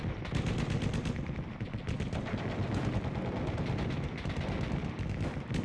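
Wildfire burning: dense, irregular crackling and popping of burning wood over a steady low rumble.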